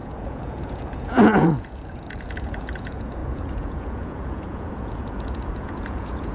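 Fishing reel ticking in short runs of rapid clicks over a steady low rumble, while a large catfish is being played on the line. About one and a half seconds in, a voice gives a short exclamation that falls in pitch.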